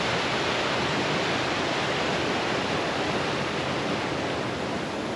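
Steady rushing of a small mountain stream's water falling over rocks.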